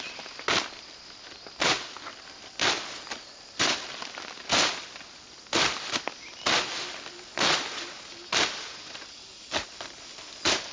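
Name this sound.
hoe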